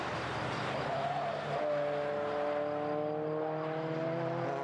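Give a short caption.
A motor vehicle engine. A loud rushing noise comes first.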